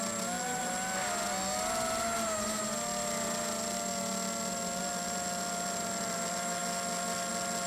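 Tarot 250 racing quadcopter's brushless motors and propellers buzzing in flight, heard close up through its onboard camera. The motor pitch wavers about a half to two and a half seconds in, then holds steady, over a constant high whine.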